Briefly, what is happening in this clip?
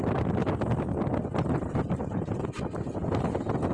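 Wind buffeting and crackling on the microphone over the steady noise of a vehicle in motion, heard from the seat of an open-sided canopied tricycle.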